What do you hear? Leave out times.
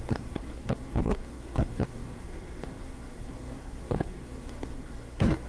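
Steady electrical hum and static from an analog FPV video receiver's recorded audio.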